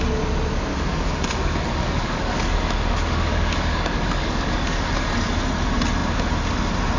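City street traffic noise: a steady low rumble of passing road vehicles, with a few faint ticks over it.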